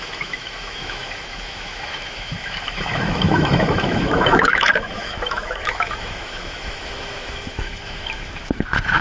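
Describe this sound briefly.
Underwater sound through a camera housing.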